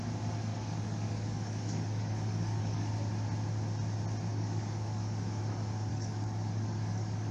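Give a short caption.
Steady low drone of a ro-ro ferry's machinery while its bow ramp is lowered.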